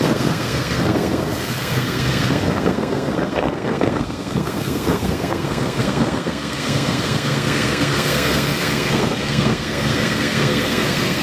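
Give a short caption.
Griffon 12000TD passenger hovercraft running over the water, its twin ducted propellers and engines giving a steady low drone with several held tones.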